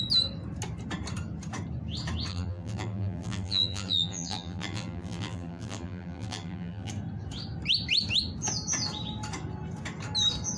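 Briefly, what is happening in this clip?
Caged female great tit calling.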